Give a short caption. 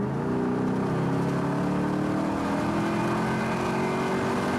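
Lexus IS F's 5.0-litre V8 engine heard from inside the cabin while driving.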